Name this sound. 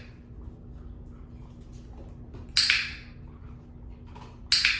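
clicker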